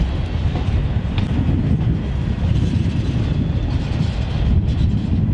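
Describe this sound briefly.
Freight train's open-top gondola and hopper cars rolling past close by: a steady low rumble of steel wheels on the rails, with occasional clacks.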